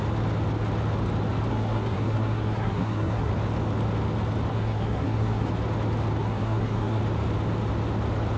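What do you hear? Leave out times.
International 686 tractor running steadily with its mounted New Idea corn picker working through standing corn: a constant engine hum under a dense clatter of the picker and stalks feeding through. The engine note and noise change abruptly a few times.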